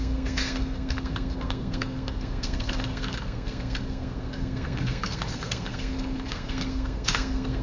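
Typing on a computer keyboard: irregular runs of keystrokes, with one sharper, louder key strike near the end. A steady low hum runs underneath.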